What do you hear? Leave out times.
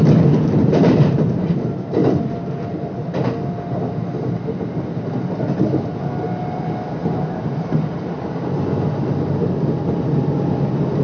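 Kintetsu 1259 series electric train with Hitachi GTO-VVVF inverter running, heard from inside the car: a steady rumble with the clickety-clack of wheels over rail joints.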